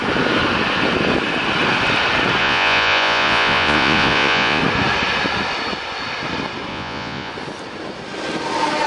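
Narrow-gauge Rhaetian Railway train, a Ge 4/4 II electric locomotive with old Einheitswagen coaches, running over the track: a steady rumble of wheels on rail that fades as it pulls away. About eight and a half seconds in, a second, closer train's rumble swells louder, with a low steady hum.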